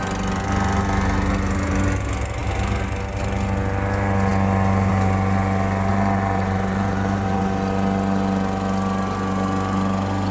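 Gasoline walk-behind lawn mower engine running at a steady pitch while the mower is pushed across the grass.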